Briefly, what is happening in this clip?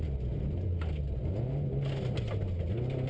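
Subaru rally car's flat-four engine heard from inside the cabin on a gravel stage, its revs falling and rising as it lifts off and accelerates again.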